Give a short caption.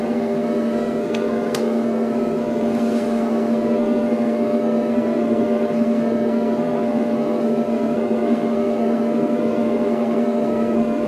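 Steady electrical hum with one strong low tone and fainter higher tones above it, from the amplifier test bench while a function-generator test signal runs.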